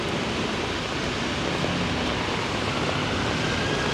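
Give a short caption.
Steady heavy rain hiss.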